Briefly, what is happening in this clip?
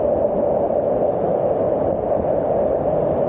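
Small waterfall rushing steadily over rock.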